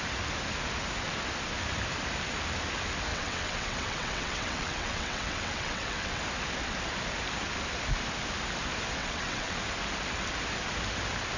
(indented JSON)
{
  "title": "Piata Unirii, Bucharest, Romania - Fountain in the daytime",
  "date": "2019-09-27 11:44:00",
  "description": "Sitting on a bench, recording the fountain and people passing with the XY microphone of a Zoom H6.",
  "latitude": "44.43",
  "longitude": "26.10",
  "altitude": "68",
  "timezone": "Europe/Bucharest"
}